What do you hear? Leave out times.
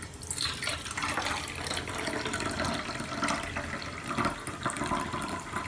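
Mugwort dye liquid poured from a tipped steel pot through a mesh strainer into a metal bowl.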